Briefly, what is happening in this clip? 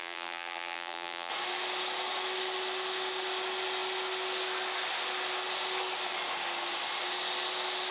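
Vacuum cleaner running steadily, a constant rushing of air with a steady motor whine over it, sucking up dirt from the car's interior.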